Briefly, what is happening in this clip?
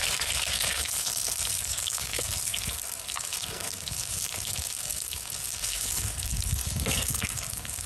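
Minced meat and potato patties shallow-frying in hot oil in a pan, a dense steady sizzle with fine popping.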